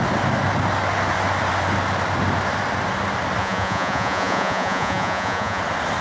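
Boeing 747's four jet engines at takeoff thrust as the airliner climbs away: a steady, loud roar that eases slightly toward the end.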